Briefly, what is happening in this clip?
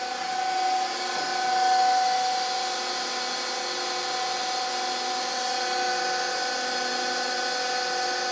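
Paul O Abbe stainless ribbon blender running empty, its drive giving a steady mechanical whine of several held tones over a rushing noise. The sound grows louder.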